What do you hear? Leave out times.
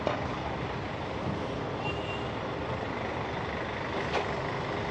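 Steady street noise of engines.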